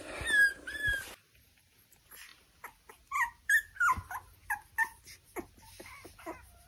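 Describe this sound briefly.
Young puppies, about two weeks old, whimpering and squeaking in short, high cries scattered throughout, faint.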